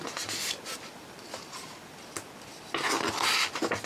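Paper pages of a hardback book being turned by hand: a short rustle of paper near the start, a single light tick around the middle, then louder rustling and sliding of paper in the last second or so.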